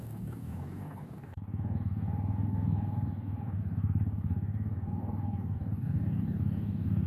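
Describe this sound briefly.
Kawasaki W800 parallel-twin motorcycle engine running steadily while riding.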